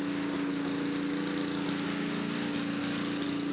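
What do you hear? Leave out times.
A motor running steadily at a constant pitch, loud and unbroken, with a mechanical hum and a hiss over it.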